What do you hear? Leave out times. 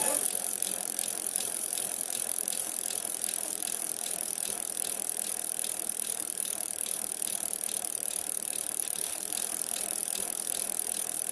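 Bicycle being ridden: the drivetrain and wheels rattle with a fast, even ticking over a steady high hiss.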